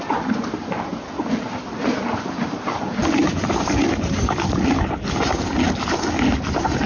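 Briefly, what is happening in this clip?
Horse chewing hay, heard close up.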